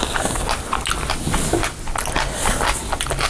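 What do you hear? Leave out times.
A person chewing food close to the microphone: wet lip smacks and many irregular mouth clicks and crunches.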